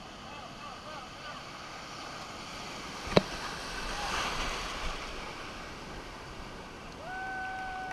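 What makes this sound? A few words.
ocean surf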